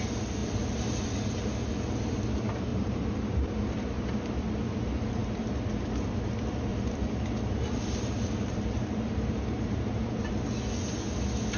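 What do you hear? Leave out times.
Steak sizzling on a charcoal grill grate, the hiss swelling and fading at times, with scattered crackles over a steady low rumble.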